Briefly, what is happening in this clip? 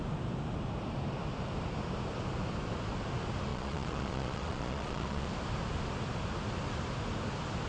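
Steady rushing of a fast mountain river's rapids.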